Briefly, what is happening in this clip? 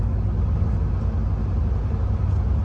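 A Scania N230UD OmniCity bus's five-cylinder diesel engine running steadily under way, heard from inside the bus as a loud low drone. Its pitch rises slightly and falls back, with a faint thin whine above it.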